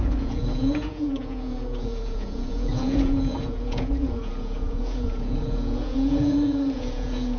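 Timber crane hydraulics whining under a steady low engine rumble, the whine rising and falling in pitch several times as the crane works, with a few knocks.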